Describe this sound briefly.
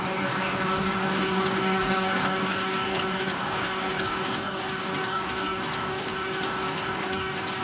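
Automatic-feed two-colour printer slotter machine for corrugated cartons, running: a steady mechanical din carrying several steady tones.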